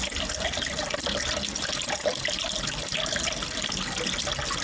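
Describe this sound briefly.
Aquarium water trickling and splashing steadily, with a dense patter of tiny splashes.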